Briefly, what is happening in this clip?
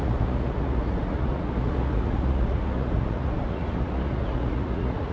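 Steady road noise from a car being driven.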